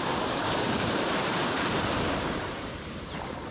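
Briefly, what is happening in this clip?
Ocean waves breaking on the beach.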